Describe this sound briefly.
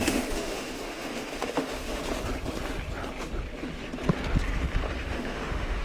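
GT Aggressor Pro mountain bike riding over a rocky dirt trail: steady tyre and drivetrain noise with a few sharp knocks and rattles from the bike, and wind rumbling on the microphone.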